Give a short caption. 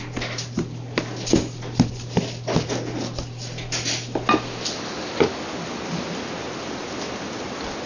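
Metal bench scraper chopping through soft dough and knocking on a floured work table, in a run of separate sharp taps.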